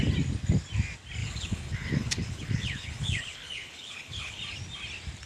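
Small birds chirping in quick, short calls and trills, over gusty wind rumbling on the microphone.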